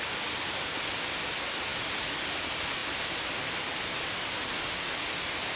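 Waterfall pouring into a pool: a steady, unbroken rush of water, heavy in the hiss.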